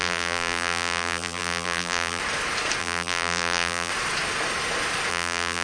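Steady background hiss with a faint low hum: the room tone of a recorded lecture, with no one speaking.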